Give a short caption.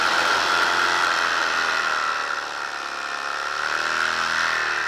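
Paramotor engine and propeller running in flight, its pitch wavering up and down.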